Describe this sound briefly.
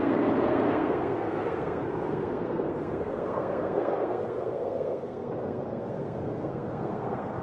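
F-16 fighter jet engine noise on a pass.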